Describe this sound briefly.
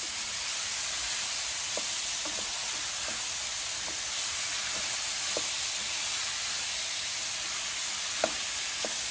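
Runner beans and potatoes sizzling in hot ghee in a frying pan, a steady hiss, with scattered light ticks and knocks as they are stirred with a wooden spoon.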